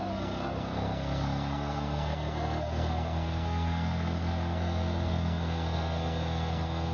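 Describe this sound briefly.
Square-body Chevrolet C10 pickup doing a burnout: the engine is revved hard and held at high rpm, its pitch stepping up and down as the rear tyres spin on the pavement.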